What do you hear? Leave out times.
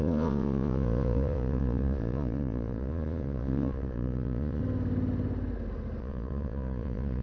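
Yamaha Ténéré 700's parallel-twin engine running at low speed on a rough dirt and gravel track, with a few brief rises in revs.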